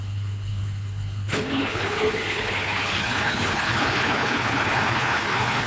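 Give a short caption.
A steady low hum of engine-room machinery.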